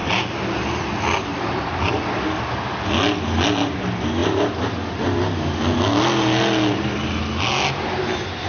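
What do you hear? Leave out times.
Grinder monster truck's supercharged engine revving hard over and over, its pitch rising and falling with the throttle. Several sharp bangs come from the truck landing jumps and hitting crushed cars.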